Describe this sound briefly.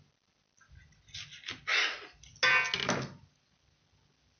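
Large kitchen knife cutting through a rolled lavash wrap on a wooden cutting board: a few short rasping cuts.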